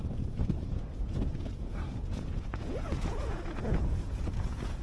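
Gale-force wind buffeting a tent: a steady low rumble with the fabric rustling and flapping in many small cracks and clicks.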